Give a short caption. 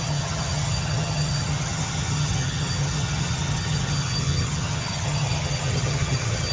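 Semi-truck diesel engine idling steadily.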